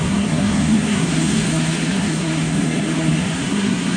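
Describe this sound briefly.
Kubota L5018 tractor's diesel engine running steadily at working speed while pulling a rotary tiller through a paddy field.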